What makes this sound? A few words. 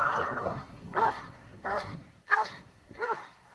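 dog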